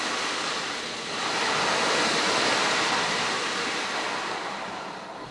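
Automatic car wash spraying water onto the car, a steady rushing hiss heard from inside the cabin. It swells about one and a half seconds in, slowly fades, then drops away near the end.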